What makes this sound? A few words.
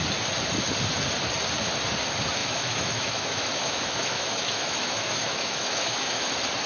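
rain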